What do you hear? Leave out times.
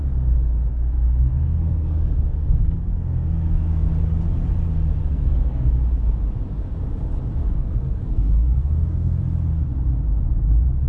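A car being driven: steady engine and road noise, the engine note shifting up and down in pitch now and then.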